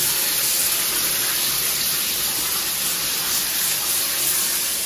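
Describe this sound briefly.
Shower running.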